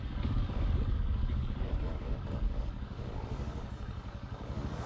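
Honda trials motorcycle's single-cylinder four-stroke engine running at low revs, a steady low pulsing as the rider balances the bike on a rock ledge.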